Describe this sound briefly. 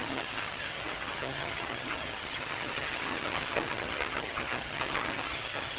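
Steady patter and splashing of water, many small drops landing on a surface.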